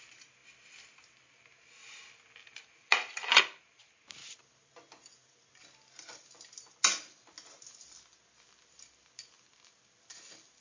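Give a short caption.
Food sizzling as it fries in a pan, with a utensil clicking against the pan now and then.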